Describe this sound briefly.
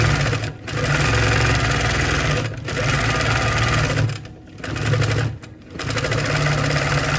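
Longarm quilting machine running steadily as it stitches across a quilt.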